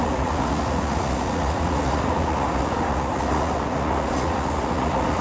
Interior train tunnel, underground, metro, subway, cutting, bridge, underground station
other-train-passing, travel, above-ground, tube, tunnel, metro, overground, travelling, light-rail, train, underground, field-recording, moving, interior, subway, other-train-passes, cutting, train-passing